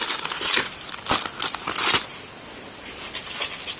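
Sticker sheets and their clear plastic packaging crinkling and rustling as they are handled and shuffled by hand, in irregular crackles that are loudest in the first couple of seconds.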